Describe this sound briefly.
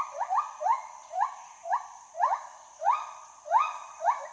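Gibbon calling.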